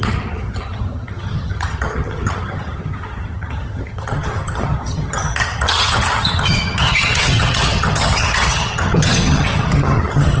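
Table tennis ball clicking off the rackets and the table during rallies, the hits sparse at first and coming thick and fast in the second half, with a heavier thump about nine seconds in.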